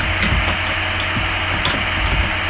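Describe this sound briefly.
Computer keyboard keystrokes, a few faint, irregular clicks as a short title is typed, over a steady hiss and low electrical hum.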